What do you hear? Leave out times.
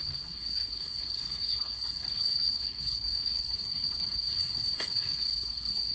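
Night insects trilling in one steady, unbroken high-pitched tone.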